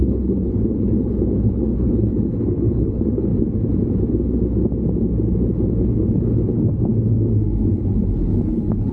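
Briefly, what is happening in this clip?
Steady low vehicle engine drone over a dense rumble, holding an even level.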